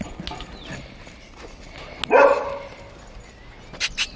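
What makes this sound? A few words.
dog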